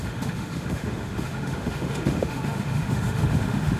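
A small boat's outboard motor idling steadily at low speed: a low, even drone as the boat creeps along.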